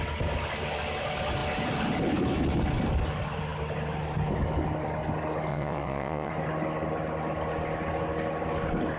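Outboard motor of a bass boat running steadily while the boat is underway, a steady engine hum under a rushing noise of wind and water.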